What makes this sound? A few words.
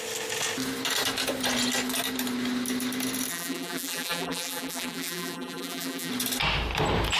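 tools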